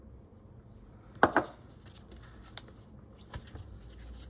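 Handling of small glass mixing bottles with metal screw caps: one loud knock about one and a half seconds in, then a few lighter clicks and faint rustling as the bottles are moved and set down on a wooden table.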